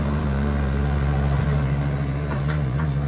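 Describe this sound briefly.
John Deere 595 excavator's diesel engine running steadily with a low hum.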